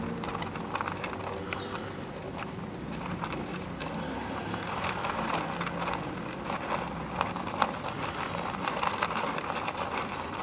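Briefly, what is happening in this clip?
Hamsters squeaking.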